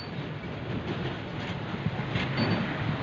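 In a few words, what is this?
angle grinder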